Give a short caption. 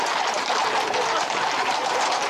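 Hooves of a tight pack of Camargue horses clattering continuously on an asphalt road, mixed with the shouting of a crowd running alongside.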